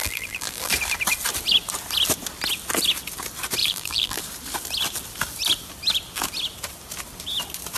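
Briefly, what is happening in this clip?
A bird chirping.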